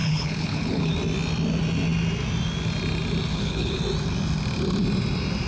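Small Petrel FPV quadcopter's propellers whining in flight, the pitch of the motors rising and falling as it is steered low over the grass.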